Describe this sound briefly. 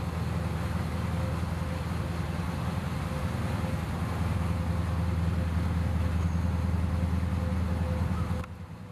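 Water tanker truck's diesel engine running as it drives slowly, with a steady low rumble, a thin steady whine above it, and a hiss of water spraying from its rear spray bar onto the gravel road.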